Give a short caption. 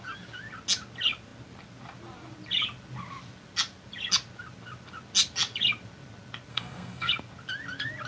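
Budgerigar warbling and chattering: scattered short chirps and soft warbled runs.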